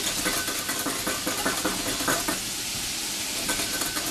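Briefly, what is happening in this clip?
Oil sizzling steadily as battered chicken pieces deep-fry in a wok, with scattered light clicks and taps.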